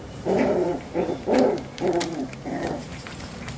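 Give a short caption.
Coton de Tulear puppies giving short play barks and growls.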